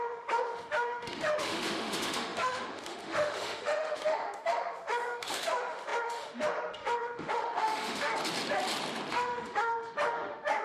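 A dog barking over and over, about two to three short barks a second, with two stretches of plastic bottles clattering across the floor.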